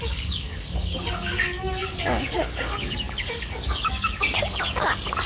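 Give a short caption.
A flock of hens and roosters clucking and chirping in many short overlapping calls as they gather to be fed.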